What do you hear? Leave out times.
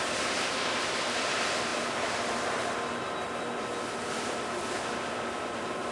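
Summit 36DC heavy-duty gap bed engine lathe running, a steady mechanical hiss with a few faint steady tones through it.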